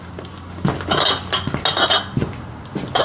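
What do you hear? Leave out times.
Glass bottles clinking and knocking together as they are handled in and around a bag: irregular clinks and knocks.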